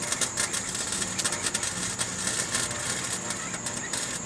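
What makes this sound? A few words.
welder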